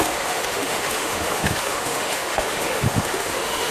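Shallow river water running steadily and washing around a black plastic gold pan as it is worked in the current, with a few light clicks and splashes.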